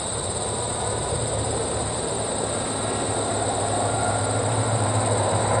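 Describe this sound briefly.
A VIA Rail passenger train led by an F40PH-2 diesel locomotive approaching.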